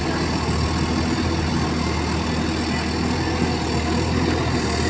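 Mini excavator's diesel engine running steadily.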